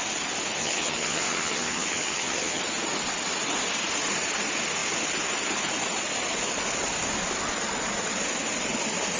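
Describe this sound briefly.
Waterfall water rushing and splashing steadily.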